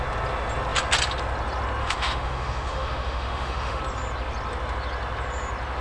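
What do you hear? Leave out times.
Claas Axion 960 tractor's diesel running steadily under load as it pulls a Rabe Kormoran eight-furrow plough with a packer.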